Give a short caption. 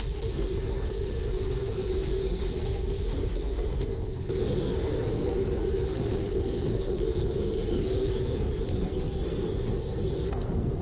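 Steady low wind rumble on the microphone of a camera riding on a folding bike, mixed with tyre noise on asphalt as the bike rolls along the road.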